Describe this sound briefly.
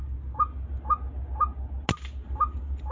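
A bird's call.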